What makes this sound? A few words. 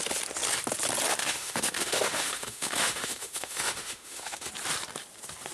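footsteps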